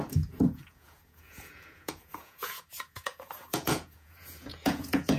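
Light clicks and taps of stamping supplies being handled and set down on a tabletop, in a cluster at the start and another from about three and a half seconds in.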